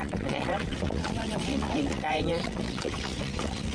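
Scattered light knocks and slaps as fish are handled in a boat's fish hold, over a low steady rumble of wind on the microphone.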